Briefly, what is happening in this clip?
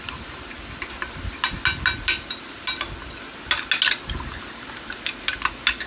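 A metal spoon stirring powdered gelatin and a little water in a small glass bowl, clinking against the glass in irregular runs of quick taps. This is the gelatin being hydrated (bloomed).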